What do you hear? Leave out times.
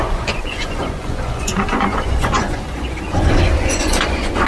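Poultry calling: scattered short calls and sharp noises.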